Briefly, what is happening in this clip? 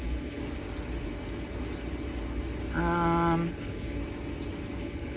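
Steady low background rumble.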